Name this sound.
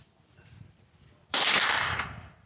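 gunshot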